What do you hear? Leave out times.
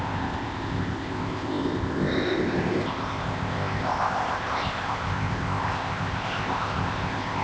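Steady rumble of vehicle engines and road traffic, with a couple of short rises in engine pitch.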